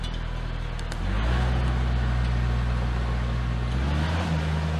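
Kubota L4701 compact tractor's diesel engine running under load. Its revs step up about a second in and again at about four seconds, and it gets louder as the revs rise.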